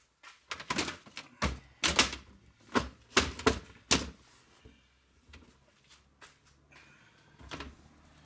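Folding plastic crate being opened out: a quick run of sharp plastic clacks and knocks as its sides are lifted and snap into place. A few softer knocks follow near the end.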